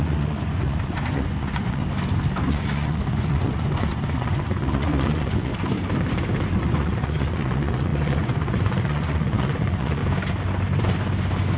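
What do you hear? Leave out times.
Powerscreen Trommel 511 trommel screener running: its diesel engine drones at a constant speed, with a steady noisy hiss over it.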